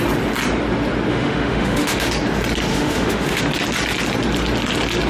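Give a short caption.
Packaging crinkling and clicking in short irregular crackles as a small perfume box is opened, over a low steady hum.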